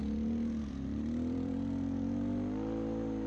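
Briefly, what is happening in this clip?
Can-Am Outlander XMR 650 ATV's V-twin engine revving up and down under changing throttle while riding.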